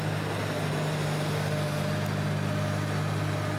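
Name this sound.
excavator engine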